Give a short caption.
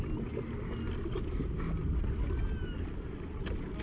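Wind rumbling on the microphone over small waves lapping against shoreline rocks, steady throughout with faint scattered ticks.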